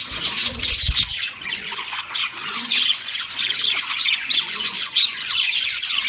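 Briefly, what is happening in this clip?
A flock of budgerigars chattering and warbling together without a break.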